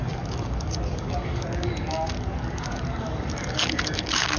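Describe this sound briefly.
Foil trading-card pack being torn open and crinkled.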